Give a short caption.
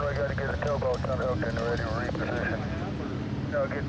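Republic Seabee amphibian's single pusher piston engine idling on the water with a steady low drone.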